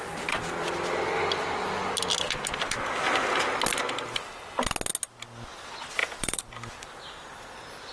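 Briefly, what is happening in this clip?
Scattered clicks, light clatter and a few sharp knocks of plastic and metal parts being handled in a car's engine bay while a replacement ignition coil pack is fitted.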